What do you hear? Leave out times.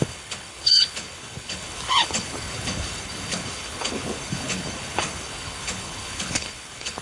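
Kittens mewing.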